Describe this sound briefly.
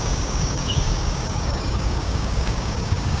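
Evening chorus of crickets, a steady high trill, through a trail camera's microphone with a low hiss underneath. It starts a moment in.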